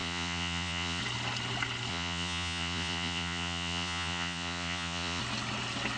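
Water running steadily in an aquaponics fish tank, an even trickling with a steady low hum underneath.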